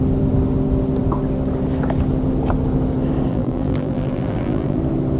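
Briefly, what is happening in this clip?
A steady low engine drone made of several held tones over a low rumble.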